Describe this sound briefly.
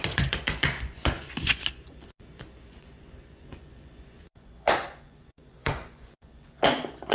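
Fidget toys and other small objects being set down, tapped and pressed on a paper-covered table: a string of separate sharp clicks and knocks.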